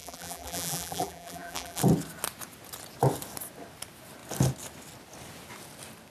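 Cut evergreen foliage being handled and trimmed with florist's scissors: leaves rustling, with a few sharp snips and knocks, the loudest about one and a half seconds in.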